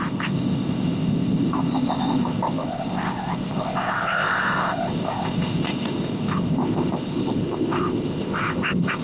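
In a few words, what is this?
poultry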